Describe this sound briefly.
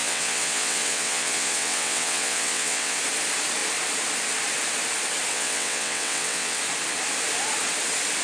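A small waterfall pouring into a rocky plunge pool, giving a steady, even rush of water.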